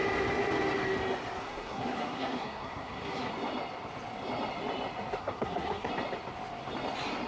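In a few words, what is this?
freight train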